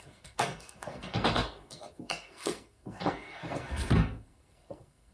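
A deck of oracle cards shuffled by hand: a run of quick, papery slaps and rustles, then one heavy thump about four seconds in, after which the handling stops.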